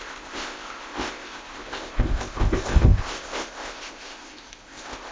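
Quilted nylon puffer jacket swishing and rustling in a run of short strokes as the arms swing, with a few dull low thumps around the middle.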